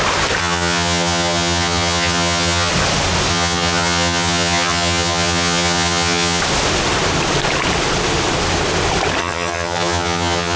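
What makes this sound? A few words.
water waves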